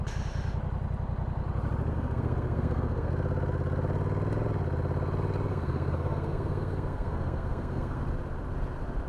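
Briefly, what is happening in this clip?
Honda Rebel 1100 DCT's parallel-twin engine pulling away and accelerating.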